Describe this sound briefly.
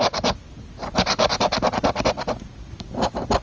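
A coin scratching the coating off a paper scratch-off lottery ticket in quick back-and-forth strokes. It comes in several bursts with short pauses.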